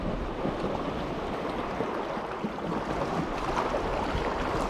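Steady wind noise on the microphone: an even hiss over a low rumble, with no clear events.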